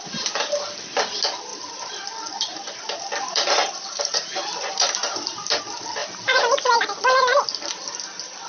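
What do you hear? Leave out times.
Cubed potatoes and green chillies frying in oil in a pan with a steady sizzle, while a steel spoon stirs them, scraping and clicking against the pan again and again.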